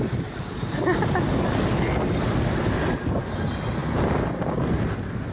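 Wind buffeting the microphone of a phone carried on a moving scooter, a steady heavy rumble, with road and traffic noise under it.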